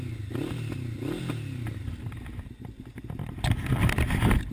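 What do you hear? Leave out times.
Honda CBF500's parallel-twin engine running on the road.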